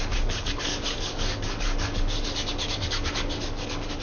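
A wide flat brush scrubbing oil paint onto a stretched canvas in rapid back-and-forth strokes, a dry rubbing swish with each pass.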